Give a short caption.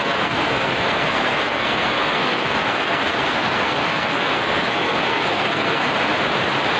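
Steady rain falling on wet surfaces.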